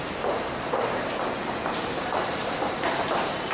Paris, Metro Grands Boulevards, towards quotidianity
Three ears in the entrance of the subway station. Things you certainly don hear when you take the metro here everyday.